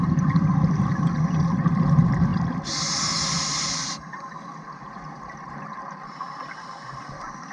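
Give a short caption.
Scuba regulator breathing underwater.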